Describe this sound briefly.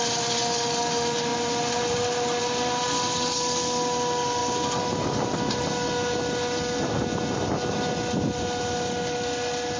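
Self-propelled forage harvester running steadily as it cuts and chops standing maize, a steady whine over the engine noise, with the tractor alongside.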